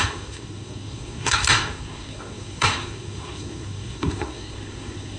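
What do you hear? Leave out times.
Chef's knife slicing peppers into thin strips on a cutting board: sharp knocks of the blade meeting the board, some single and some in quick runs of several, with pauses between.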